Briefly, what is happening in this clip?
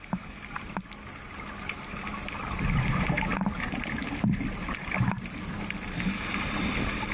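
Scuba regulator heard underwater.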